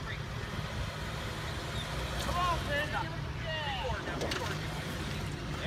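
Jeep Renegade Trailhawk engine running at low, steady revs as the SUV crawls down a stack of concrete Jersey barriers. It is heard as a continuous low rumble, with faint voices partway through.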